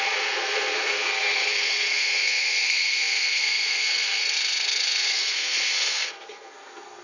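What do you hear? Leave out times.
Drill press driving a 1-inch wood bit into a thin, soft metal mason jar lid.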